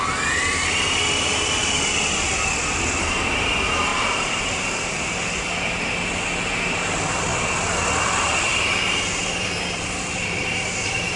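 Small remote-control toy helicopter's electric motor and rotors spinning up with a rising whine, then holding a steady high-pitched whine as it flies; the whine weakens a little near the end.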